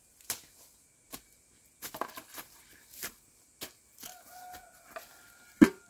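Irregular rustling and handling noises: crinkles and small clicks, with one sharp knock about five and a half seconds in.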